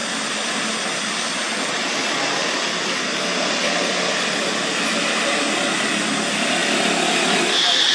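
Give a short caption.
Steady outdoor background noise, an even hiss and rumble that grows slowly louder.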